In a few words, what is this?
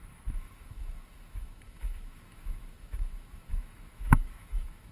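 footsteps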